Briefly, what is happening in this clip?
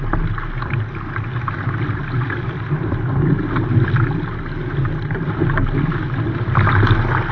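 Continuous rush and slap of choppy seawater along the hull of a Fenn Bluefin S surfski under way, with the irregular splash of paddle blades entering the water on each stroke.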